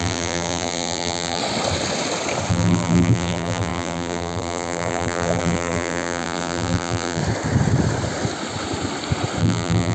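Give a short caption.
Irrigation water gushing out of a pipe into a concrete outlet tank and rushing down a field channel.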